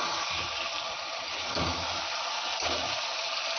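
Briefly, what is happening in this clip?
Pre-fried chicken pieces sizzling in spiced oil in a steel kadai as they are stirred with a spatula: a steady frying hiss, with a couple of sharp scrapes and knocks of the spatula against the pan.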